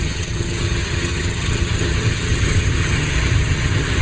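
Engine of a Sears Custom 7 garden tractor converted into an off-road mud mower, running steadily with a low rumble.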